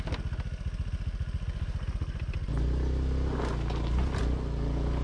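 Small motor scooter engine running at low revs with an even putter, then revved hard about two and a half seconds in and held at high revs as the underpowered scooter struggles up a steep rocky track. A few clattering knocks sound as it goes over the rocks.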